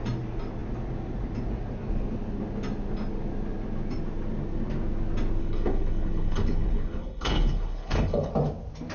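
Wheelchair platform lift humming steadily, then a loud clunk and a few knocks and clicks near the end as the lift door is opened at the top floor.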